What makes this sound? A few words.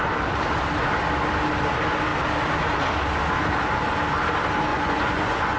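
escalator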